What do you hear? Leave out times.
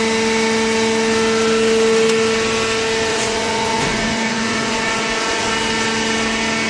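Cardboard baler's electric motor and hydraulic pump running with a steady, loud hum.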